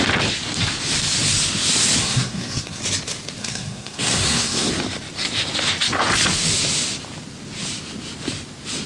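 Paper pages of a vintage 1940 magazine being turned and smoothed flat by hand: two stretches of rustling and rubbing paper with a few sharp crackles, then a few faint ticks near the end.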